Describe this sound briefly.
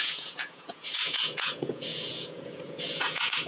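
A mallet tapping the iron and wedge into a wooden rebate plane body: a series of sharp knocks.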